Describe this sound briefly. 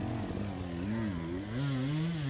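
Enduro motorcycle engine running under the rider, its revs rising and falling unevenly.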